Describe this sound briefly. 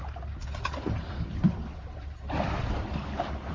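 Wind on the microphone over a steady low rumble aboard a small fishing boat at sea.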